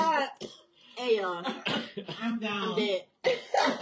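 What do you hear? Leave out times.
People talking.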